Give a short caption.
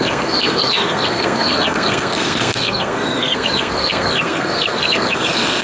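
A brood of young chicks peeping continuously, many short high notes that each drop in pitch, while the Orpington hen clucks softly as they forage. A few sharp clicks stand out.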